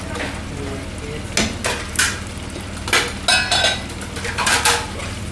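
Spoon stirring in a frying pan of pork asado, with several sharp clinks and knocks of kitchenware starting about one and a half seconds in, the loudest about three seconds in.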